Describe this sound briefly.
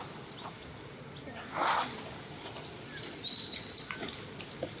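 Birds chirping in the background.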